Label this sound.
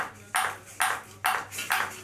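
ping pong ball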